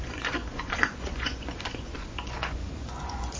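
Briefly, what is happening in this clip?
Close-miked eating of braised kimchi with rice: wet chewing and slurping, with many small clicks of a spoon and chopsticks against a bowl.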